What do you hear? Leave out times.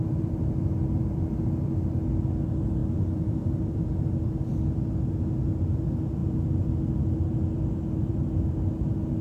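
Steady cabin drone of an airliner in flight: engine and airflow noise, a low rumble with a steady hum through it.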